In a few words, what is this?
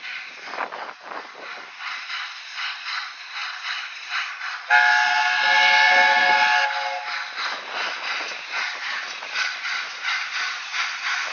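steam locomotive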